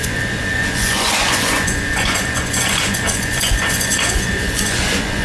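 Hands rubbing flour onto a wooden rolling pin: a brushing rustle about a second in, then light taps and clicks of the pin and hands on a stainless-steel counter. A steady hum with a faint high whine runs underneath.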